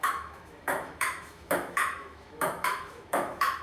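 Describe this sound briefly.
Table tennis rally.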